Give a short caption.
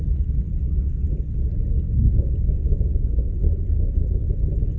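Distant rumble of a SpaceX Falcon 9's first-stage engines during ascent.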